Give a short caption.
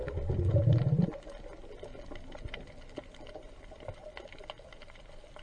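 Underwater ambience picked up by a diver's camera.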